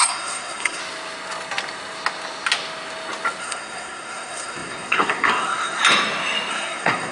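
Metal clicks and clanks from a hydraulic bolt tensioner being handled and set into the steel top plate of a test rig, with a burst of clatter and a loud clank about five and a half seconds in, over a faint steady hum.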